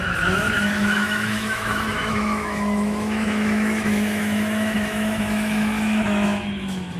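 Car engine held at high revs while the rear tyres spin and squeal in a smoky burnout drift. The revs fall away near the end.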